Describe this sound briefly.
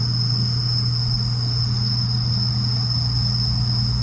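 A steady, high-pitched chirring of crickets over a low hum.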